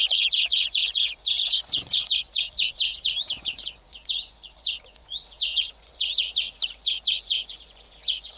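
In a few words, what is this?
songbird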